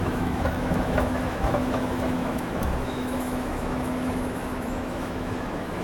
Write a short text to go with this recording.
I had to do it in aim to be complete, but this is tasteless. This is a vapid recording of the huge shopping center of LLN. There's 3 levels and I'm using escalator and lift. Beurk !